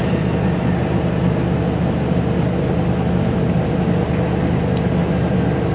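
Steady low hum of urban background noise, even throughout, with no distinct calls or knocks.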